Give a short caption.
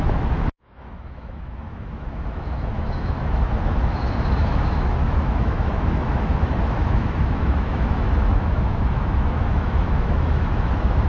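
Steady rumble of road traffic from a nearby highway bridge.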